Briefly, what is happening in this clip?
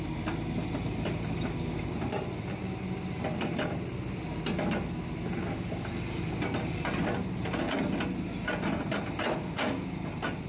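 Hitachi crawler excavator's diesel engine running steadily while it loads rubberwood logs with a grapple.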